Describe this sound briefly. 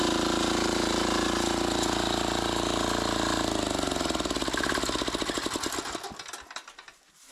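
Diesel walk-behind tractor engine running steadily.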